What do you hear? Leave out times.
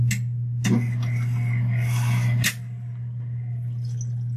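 Steady low hum.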